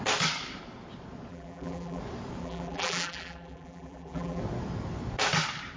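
Three shots from a Gamo Bone Collector Maxxim .22 pellet rifle, about two and a half seconds apart, each a sharp, quick double crack.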